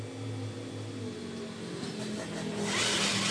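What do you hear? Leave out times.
Sewing machine stitching a strip of extra cloth onto the edge of chiffon fabric.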